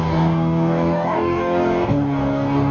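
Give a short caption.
Seat Leon Supercopa's turbocharged four-cylinder engine heard from inside the race car's cabin, pulling through the gears under hard acceleration.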